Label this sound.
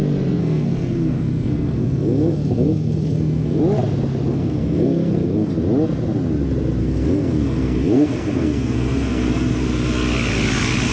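motorcycle exhaust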